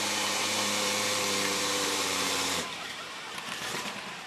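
Turbocharged diesel engine of a super/pro stock pulling tractor running at a steady speed, then cutting off abruptly about two and a half seconds in.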